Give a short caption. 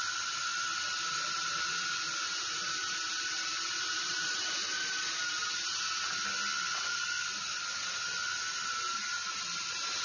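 1S 75mm tiny whoop quadcopter's motors and ducted propellers whining steadily at a high pitch while it flies, the pitch wavering slightly with throttle.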